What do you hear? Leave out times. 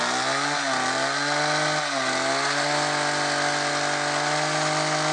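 The small two-stroke engine of a 1996 Sabre HTS-43 hedge trimmer.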